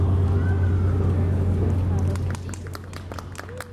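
An a cappella choir's final held chord ends, leaving a steady low hum that stops about two and a half seconds in. A few voices call out and scattered hand clapping from listeners starts about two seconds in and grows.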